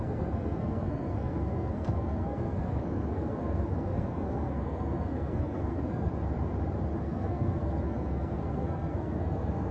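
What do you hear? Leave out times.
Steady low rumble of engine and airflow noise inside a KC-135 Stratotanker's boom operator pod in flight.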